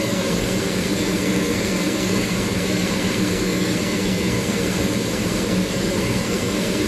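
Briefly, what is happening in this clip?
Steady low mechanical hum and whir of an electric motor-driven appliance.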